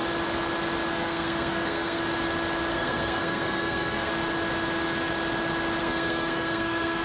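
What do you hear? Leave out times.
Bixler 2 RC plane's electric brushless outrunner motor (NTM 35-30 1400kv) spinning a 9x6 propeller at steady throttle in flight: a steady, even whine over a rush of passing air, heard from a camera mounted on the plane.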